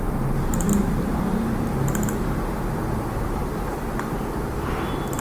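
Computer mouse button double-clicking three times, each a quick pair of light clicks, over a faint low background hum.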